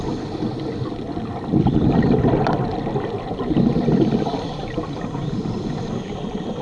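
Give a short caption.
Scuba diver breathing through a regulator underwater.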